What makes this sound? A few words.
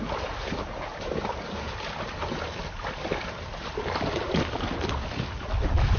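footsteps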